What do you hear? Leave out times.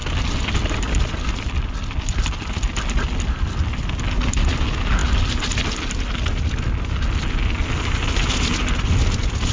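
Mountain bike ridden along a wet trail: wind buffets the camera microphone in a steady low rumble, with tyre noise and many quick clicks and rattles from the bike over rough ground.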